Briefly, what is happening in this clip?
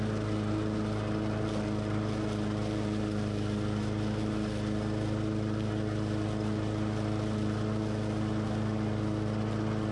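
Cub Cadet SC500K walk-behind lawn mower's 173cc engine running at a steady, unchanging speed while cutting grass.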